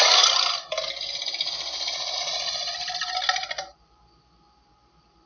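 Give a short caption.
A big cat growling, played back through a TV's speaker.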